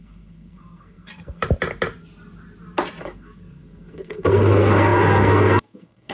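Electric stand mixer beating stiff biscuit dough: the motor switches on about four seconds in, runs steadily with a low hum for just over a second, then cuts off suddenly. A few light clicks and knocks come before it.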